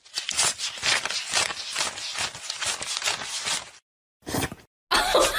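A stack of paper banknotes being riffled and flicked by hand: a quick run of crisp papery flicks lasting about three and a half seconds. About four and a half seconds in, a louder run of high-pitched squeaky calls starts.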